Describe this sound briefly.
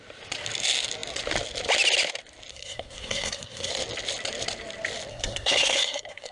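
Airsoft electric rifle firing short full-auto bursts.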